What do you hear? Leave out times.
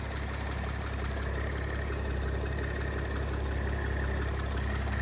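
Mercedes-Benz Sprinter's 3.0L V6 turbo diesel idling steadily, heard close up at the open engine bay.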